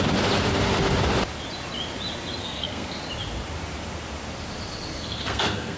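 Outdoor ambience of wind rustling and buffeting, with small birds chirping faintly. It cuts off abruptly about one and a half seconds in to a quieter background where small birds keep twittering. Two sharp clicks come near the end.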